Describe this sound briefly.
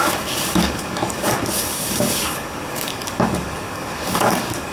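Double-sided tape being laid along the edge of a piece of paper-covered greyboard and pressed down by hand: soft scattered taps and paper rustles.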